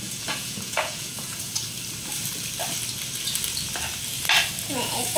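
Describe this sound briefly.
Instant noodles and sausage sizzling in a frying pan as they are stirred and tossed with wooden chopsticks. A few sharp knocks of the chopsticks against the pan break in.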